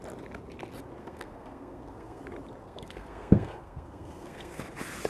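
Potting compost crackling and crunching as it is added and pressed down by hand around a root ball in a terracotta pot, with one dull thud about three seconds in and a soft rustle near the end.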